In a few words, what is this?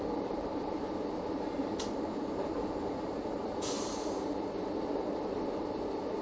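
electric railcar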